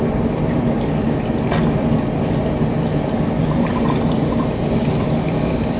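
Canned peach alcoholic drink poured over ice into a glass.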